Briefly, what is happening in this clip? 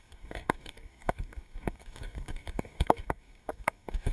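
Mountain bike descending a dirt forest trail at speed: tyres running over loose dirt and roots.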